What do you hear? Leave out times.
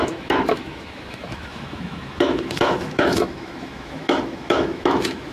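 Mallet striking a wood chisel as the inside of a wooden trough is carved out: sharp knocks in quick groups of two or three.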